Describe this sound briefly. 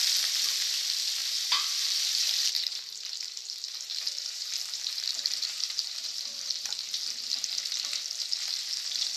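Paneer cubes hitting hot oil in a nonstick kadai and frying.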